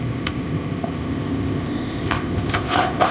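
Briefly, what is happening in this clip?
Paderno three-blade countertop spiralizer being hand-cranked through a cucumber, cutting it into noodles.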